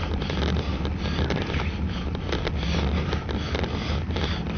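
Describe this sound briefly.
Wind buffeting the microphone of a camera mounted on a bicycle climbing a road, with a steady low rumble and frequent small rattles and knocks from road vibration.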